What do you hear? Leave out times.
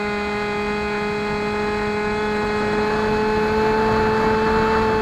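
Electric motor and propeller of a Bixler RC model plane running steadily, a whine with air rushing past, heard from a camera on board.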